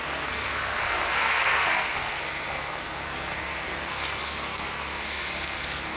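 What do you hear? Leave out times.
Small waves washing on a shingle beach.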